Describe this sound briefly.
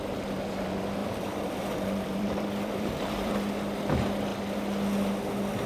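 A motorboat's engine running steadily at speed through rough chop, over a constant wash of wind and breaking waves.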